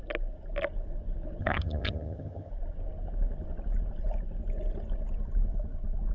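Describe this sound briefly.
Underwater sound as heard through a camera housing: muffled gurgling, bubbling water with a few sharp clicks.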